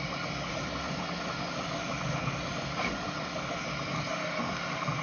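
Bambu Lab P1S 3D printer printing at standard (fast) speed: a steady mechanical whir of its motors and fans as the toolhead moves quickly back and forth, the machine shaking a ton.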